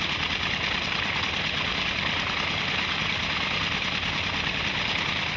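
Large piston aircraft engine on a test stand running steadily and turning its propeller: a rapid low pulsing under a loud, even rush of air.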